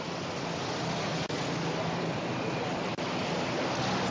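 Steady road traffic noise: a continuous rush of passing vehicles with a low engine hum, picked up by a roadside microphone.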